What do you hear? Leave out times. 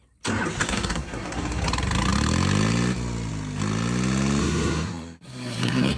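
New Holland 3630 tractor's three-cylinder diesel engine, running through a perforated mesh ('jaali') silencer.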